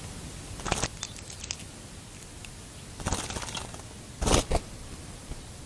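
Short bursts of splashing and wing-fluttering from a female northern cardinal bathing in a shallow ground bird bath: three bursts, the loudest about three-quarters of the way through.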